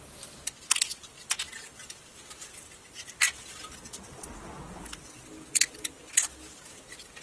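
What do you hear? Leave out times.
Scattered sharp metallic clicks and taps from the small pressed-steel roof panel of a 1960 Tonka toy truck as it is handled and worked on in gloved hands.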